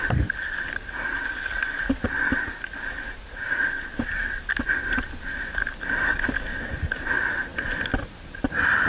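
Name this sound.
breathing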